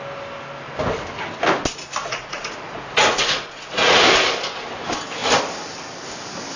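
Stacked wire lunch racks being pulled along with a hand hook, rattling and clanking in a string of sharp knocks, with a longer sliding scrape near the middle.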